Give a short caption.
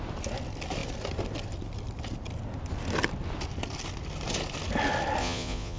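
Dry birch bark and twigs rustling and crinkling as they are handled and set by a small kindling fire, in irregular bursts with scattered snaps.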